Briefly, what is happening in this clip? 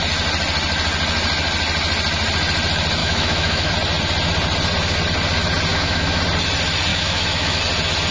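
A bandsaw mill running steadily, its engine driving the band blade as it saws lengthwise through a sengon log.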